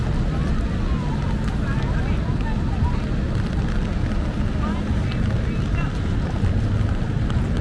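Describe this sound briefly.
Busy city street ambience: a steady low rumble of traffic with the indistinct chatter of a surrounding crowd.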